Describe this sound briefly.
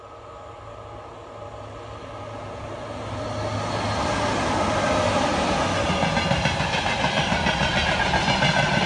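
A long freight train of tank wagons approaches and passes close by, its wheels clattering over the rail joints in a steady, rapid rhythm.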